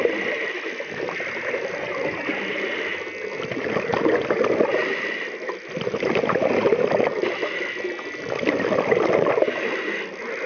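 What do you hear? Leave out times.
Scuba diver breathing through a regulator underwater.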